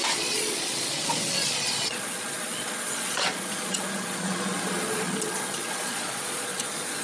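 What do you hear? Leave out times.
Hardware being fitted to a wooden cradle.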